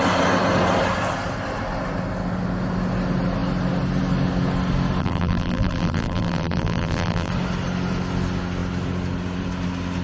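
Deutz-Fahr tractor's diesel engine running at a steady pitch while pulling a rear-mounted mower. It is louder in the first second or two as it passes close, then settles into a steady drone as it draws away.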